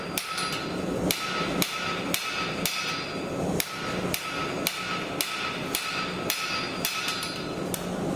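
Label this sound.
blacksmith hammering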